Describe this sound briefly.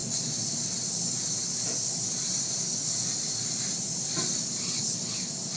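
Yo-yo spinning on its string during a trick: a steady high hiss of string friction with a faint whine and light clicks.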